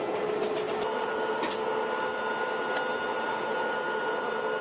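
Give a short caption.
Main battle tank running: a loud, steady mechanical noise with a steady whine through it and a few sharp clicks.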